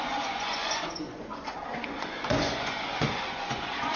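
Low hallway background noise with faint distant voices, and two sharp knocks about three-quarters of a second apart in the second half.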